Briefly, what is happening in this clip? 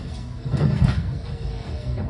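Seibu 4000 series electric train heard from inside the car: a steady running rumble with scattered clicks and rattles.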